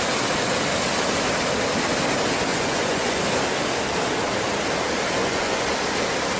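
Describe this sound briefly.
Atlantic Ocean waves.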